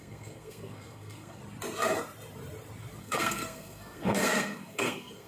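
Metal spatula scraping and clattering against a non-stick kadai while stirring vegetables, in four short bursts starting about one and a half seconds in.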